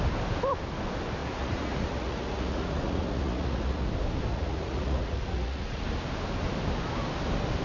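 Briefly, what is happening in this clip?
Athabasca Falls in flood: the steady, loud roar of churning whitewater pouring over the falls, the river swollen with mountain snowmelt.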